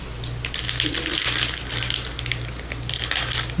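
Foil wrapper of a 2023 Donruss Optic basketball retail card pack crinkling as it is handled, a quick run of small crackles.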